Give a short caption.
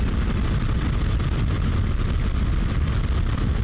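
Heavy wind noise buffeting the camera, over the engine of a 1984 Royale S2 sports racer running at speed.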